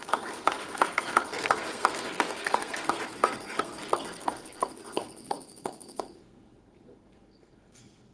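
Audience applauding, with individual claps standing out, until it cuts off suddenly about five and a half seconds in.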